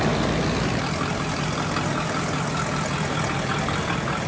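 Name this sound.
car engine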